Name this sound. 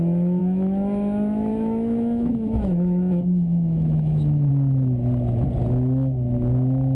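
car engine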